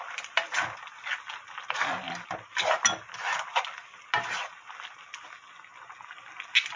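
A wooden spatula stirs and tosses monkfish, bean sprouts and minari in a thick red sauce in a frying pan, making irregular scrapes and knocks against the pan.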